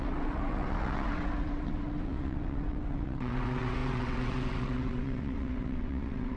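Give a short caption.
Inside a car cruising at motorway speed: steady engine drone under road and wind noise, with the whoosh of other cars passing several times.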